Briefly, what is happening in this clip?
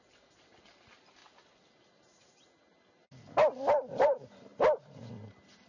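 A dog barking.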